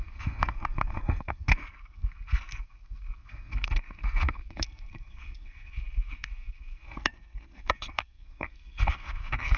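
Snowboard sliding and scraping over packed snow, with wind rumbling on an action camera's microphone and many sharp knocks and clicks throughout.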